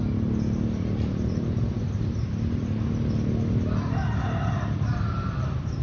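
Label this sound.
rooster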